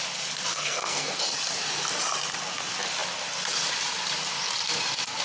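Steady background hiss with scattered small clicks and crackles.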